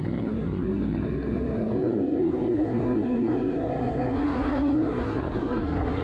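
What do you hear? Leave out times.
Yamaha MT-10's crossplane inline-four pulling hard at speed, over steady wind rush on the microphone.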